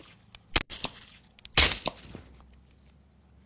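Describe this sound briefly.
Four suppressed shots from a 9mm Glock 17 fitted with a SilencerCo Omega 9K suppressor.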